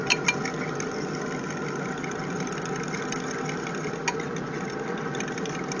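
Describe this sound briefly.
Fork whisking eggs in a ceramic bowl.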